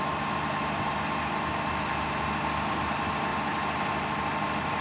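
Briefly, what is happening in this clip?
Diesel engines of parked fire trucks running steadily at idle, an even drone that does not change in pitch or loudness.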